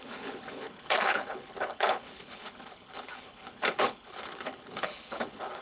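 Hard plastic parts of a vintage G.I. Joe Headquarters playset clacking and knocking together as a side panel is worked into place: a few sharp clacks, three of them louder, with lighter ticks between.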